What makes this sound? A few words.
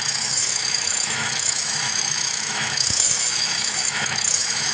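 wood lathe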